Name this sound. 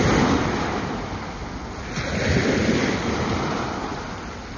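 ocean waves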